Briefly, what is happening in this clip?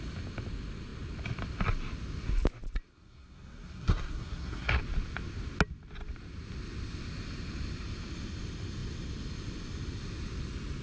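Steady low rushing rumble of water spray and wind past a moving boat.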